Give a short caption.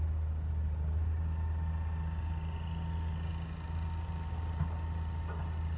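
Diesel engine of a Hitachi EX200 excavator running steadily as it works.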